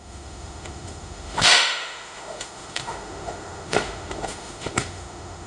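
Bullwhip cracking: one loud crack with a fading tail, then three sharper, quieter cracks about a second apart. Each crack is the tip of the whip breaking the sound barrier.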